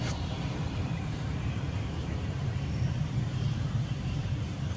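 Steady low outdoor rumble, with a brief sharp sound just after the start and faint high chirps.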